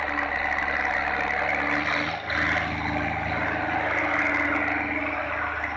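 Belarus 510 tractor's diesel engine running steadily under heavy load as it pulls a cultivator through ploughed soil, with a brief dip about two and a half seconds in.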